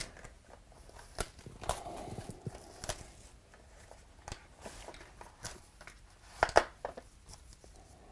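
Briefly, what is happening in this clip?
Hands tearing open the wrapping on a box and foil pack of 2017 Panini Origins football cards: tearing and crinkling of the wrapper with scattered sharp clicks and rustles.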